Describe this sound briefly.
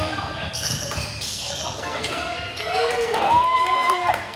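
Basketball game on a hardwood gym floor: the ball bouncing and dribbling, sneakers squeaking, and players and spectators calling out.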